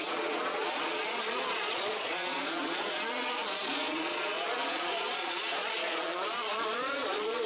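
Several 1/5th-scale RC off-road trucks racing, their small petrol two-stroke engines revving up and down over one another in constantly rising and falling pitches.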